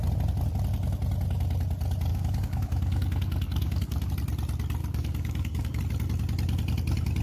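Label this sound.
motorcycle engine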